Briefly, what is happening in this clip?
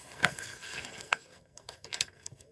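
Lego bricks being handled and pressed together by hand: irregular small plastic clicks and scrapes, with long fingernails tapping on the bricks.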